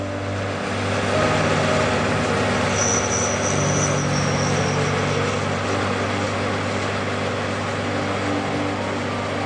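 A Challenger MT875C tracked tractor and a John Deere tractor running steadily side by side, with a low engine hum under an even rushing hiss while the grain cart's auger unloads shelled corn on the move. A faint high whine comes in about two and a half seconds in and fades out by about four and a half seconds in.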